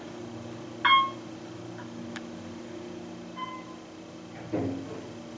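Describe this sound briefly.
Otis hydraulic elevator in travel.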